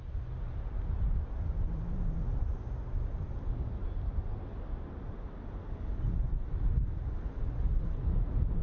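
Jet aircraft engine noise on the runway: a loud, deep rumble with a rushing hiss above it, swelling louder about five and a half seconds in.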